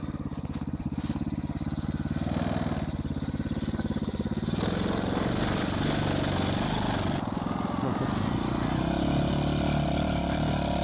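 Small petrol engine of a ride-on mini Jeep running under throttle as it drives over a muddy track, getting louder about four and a half seconds in.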